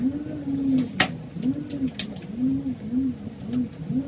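A woman humming softly with closed lips: a string of short rising-and-falling notes like a repeated tune. A few light clicks come from her hands working in her hair.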